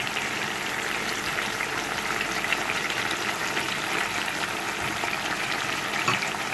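Flour-coated chicken breast fillets sizzling in oil in a frying pan, a steady sizzle with fine crackling; the fillets are nearly cooked after being braised in a little water.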